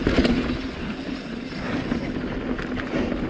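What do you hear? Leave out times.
Mountain bike riding fast down a dirt singletrack, heard from a camera on the rider: continuous tyre and wind noise with a steady hum, and a few sharp clacks as the bike hits bumps.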